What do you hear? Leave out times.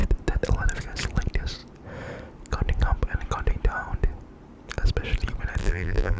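Dice clicking and rattling against each other close to the microphone, in about five bursts of rapid clicks separated by short pauses.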